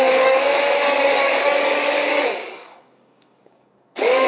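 Hand-held immersion blender running in a plastic container of herbs and liquid, a steady motor whine. It stops just before three seconds in, and after about a second of quiet starts again, its whine rising as it spins up.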